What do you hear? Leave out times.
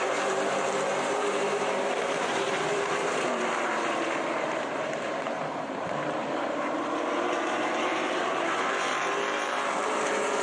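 Several Pro Late Model stock cars' V8 engines running at racing speed around the oval, their pitches rising and falling as the cars go by.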